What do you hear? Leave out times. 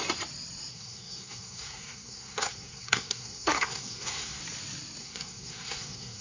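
Steady high-pitched drone of insects, with scattered sharp clicks, knocks and rustles as the long steel harvesting pole (egrek) is pushed among the oil palm fronds.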